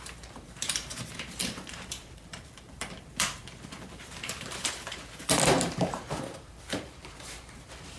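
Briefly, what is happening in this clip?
Nylon pack straps and their buckles handled and fitted onto a stiff plastic frame sheet: light rustling and scraping, broken by four sharp clicks or knocks.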